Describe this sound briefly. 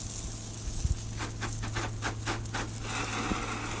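Everflow 12-volt softwash pump running with a steady hum while water sprays from the wand.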